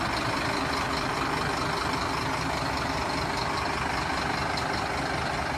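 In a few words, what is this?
truck engine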